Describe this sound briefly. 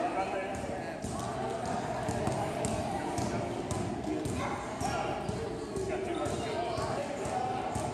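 Indoor youth basketball game in a large echoing gym: a ball bouncing on the hardwood court over steady chatter from spectators.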